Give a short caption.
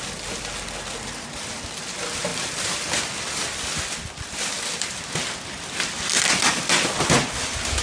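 Clear plastic wrapping being pulled off and crumpled.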